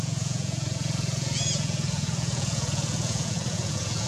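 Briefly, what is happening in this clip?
An engine running steadily, with a low, even pulsing hum.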